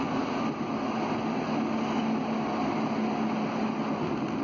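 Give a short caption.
Alsthom NS 74 rubber-tyred electric metro train running at speed through a tunnel, heard from inside the car: a steady rush of tyre and running noise with a faint low motor hum.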